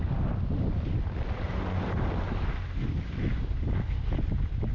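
Wind buffeting the microphone of a camera carried by a skier moving downhill, over the hiss and scrape of skis sliding on packed snow, which swells and fades a couple of times.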